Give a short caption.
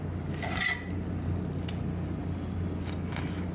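Flexible fillet knife cutting through the rib bones of a long-tail sea bass on a plastic cutting board.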